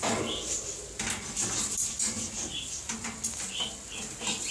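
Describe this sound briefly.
A parakeet flapping its wings inside a wire cage, with scattered light knocks and clicks.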